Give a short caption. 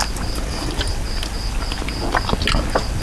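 Two people chewing and slurping spicy instant noodles.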